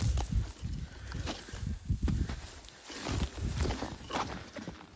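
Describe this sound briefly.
Irregular footsteps and rustling as a hiker pushes down through conifer branches, brush and snow, with uneven knocks and crunches from boots and brushing twigs.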